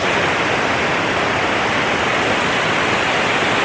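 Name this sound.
waterfall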